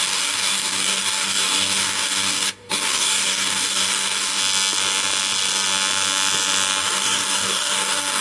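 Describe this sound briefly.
AC TIG welding arc from an R-Tech 261 AC/DC inverter TIG welder on clean aluminium box section, set to 150 amps on its easy-set settings, giving a steady buzzing hum.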